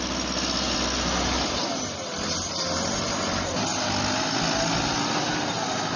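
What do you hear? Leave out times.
Massey Ferguson 385 tractor's four-cylinder diesel engine labouring hard under a load heavy enough to lift its front wheels, as it pulls a fully loaded wood trolley.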